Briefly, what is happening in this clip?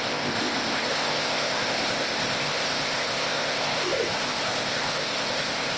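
Waterfall in heavy flow, water pouring over rocks in a steady, unbroken rush.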